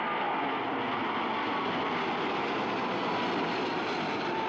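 A Boeing 777-200's twin Pratt & Whitney PW4000 turbofans at takeoff thrust as the airliner climbs out just after liftoff. The jet noise is loud and steady, with faint tones that slowly fall in pitch.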